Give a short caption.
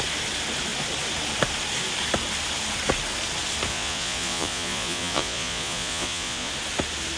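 Steady rushing hiss of Ondaki, the tall falls of Nunobiki Falls, pouring into its plunge pool.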